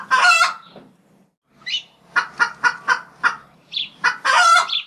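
Hen cackling: a run of short clucks ending in a long, drawn-out squawk, heard twice.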